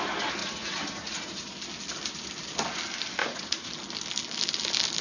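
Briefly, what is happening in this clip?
Freshly baked puff pastry sizzling and crackling on a hot baking sheet just out of the oven, with a few sharp clicks.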